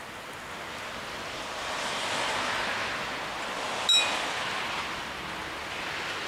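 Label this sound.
level crossing barrier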